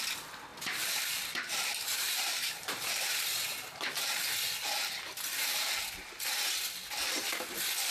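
Metal rakes scraping across compacted dirt and straw in repeated strokes, with a few sharp clicks of the steel tines.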